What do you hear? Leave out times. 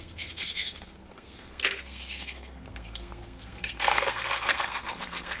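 Dry seasonings being tipped into a pot of tomato and simmered vegetables: a few short rustling, scraping bursts as consommé granules and curry powder go in.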